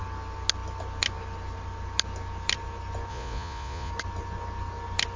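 Sparse, sharp ticks that fall on an even half-second beat, some coming in pairs half a second apart, over a steady electrical hum with a faint high whine.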